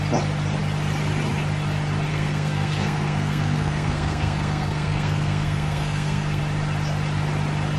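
Steady low machine hum with a fast, even pulse underneath.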